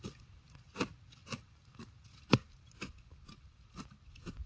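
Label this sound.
hoe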